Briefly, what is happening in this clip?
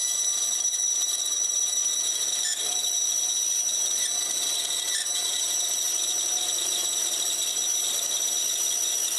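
Bandsaw running with a steady high-pitched whine as its narrow blade cuts slowly through a thick laminated wooden block.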